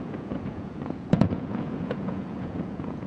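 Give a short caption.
Aerial firework shells bursting in a continuous barrage: a rapid series of bangs and crackles over a steady rumble, with no pause.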